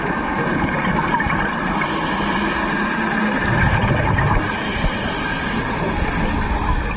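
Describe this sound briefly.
Scuba regulator breathing heard through an underwater camera.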